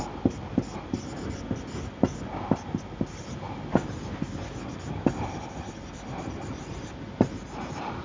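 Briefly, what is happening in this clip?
Marker pen writing on a whiteboard.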